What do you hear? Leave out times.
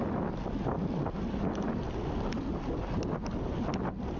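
Wind rushing over the microphone of a moving bike at road speed: a loud, steady roar of air and road noise, with faint ticks scattered through it.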